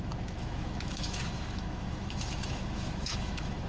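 Crisp crunching and chewing of a bite of a fried chicken sandwich topped with Cheetos: scattered short crackly clicks. Underneath runs a steady low hum from the car.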